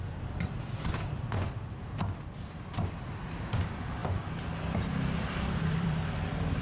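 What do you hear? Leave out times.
A cleaver chopping roasted duck on a thick round chopping block.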